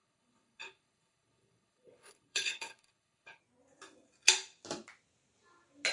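A metal spoon scraping and tapping against a glass mixing bowl as the last batter is scraped out into a metal pan. It makes a series of separate clinks and knocks, the loudest about four and a half seconds in and again near the end.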